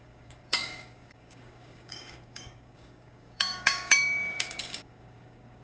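Steel hitch receiver and square-tube crossbeam knocking and clinking together as the pieces are shifted into position: a sharp metal clank about half a second in, two light clinks, then a quick run of ringing metal clanks about three and a half seconds in.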